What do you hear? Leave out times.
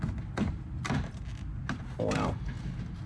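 Hands fitting a plastic adhesive skid plate piece up under a car's front splitter.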